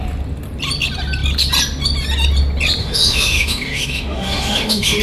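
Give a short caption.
A flock of lorikeets chattering and screeching.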